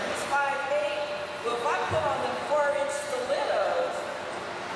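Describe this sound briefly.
Speech: a woman talking into a microphone.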